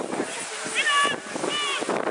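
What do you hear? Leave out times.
Players and spectators shouting across a rugby pitch, with wind on the microphone.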